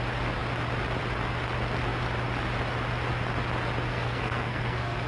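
Steady hiss with a constant low hum underneath, the background noise of an old film soundtrack, with no distinct event.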